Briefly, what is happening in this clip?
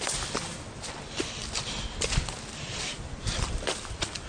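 Footsteps of a person hiking a woodland trail, an irregular run of rustling, crackling steps.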